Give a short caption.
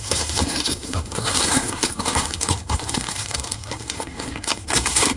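Packaging crinkling and tearing while an item is handled.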